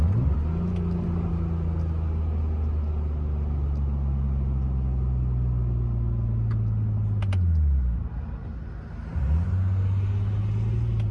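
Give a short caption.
Nissan 300ZX's 3.0-litre V6 heard from inside the cabin, pulling away through the gears.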